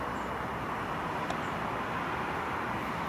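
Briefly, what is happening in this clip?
Airbus A320 jet engines running at idle thrust as the airliner taxis, a steady even rush with a low hum beneath it and a few faint ticks.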